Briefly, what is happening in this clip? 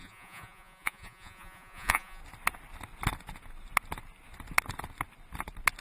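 Mountain bike rattling over a rocky dirt trail: tyres crunching on gravel and stones.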